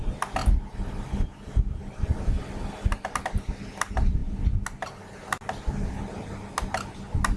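Irregular clicks of a computer mouse, some in quick pairs, over a steady low hum and dull low thumps.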